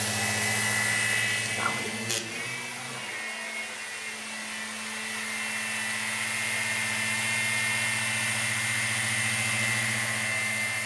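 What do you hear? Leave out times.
Walkera HM 5G6-1 micro RC helicopter flying: the steady whine and buzz of its electric motors and spinning rotors.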